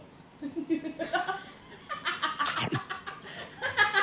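A group of women laughing in bursts, with a quick run of short 'ha-ha' pulses about a second in.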